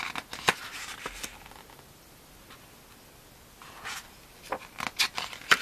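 Pages of a hardcover photobook being turned by hand: paper rustling and flicking with a few sharp page snaps. It comes in two bursts, one at the start and another about three and a half seconds in.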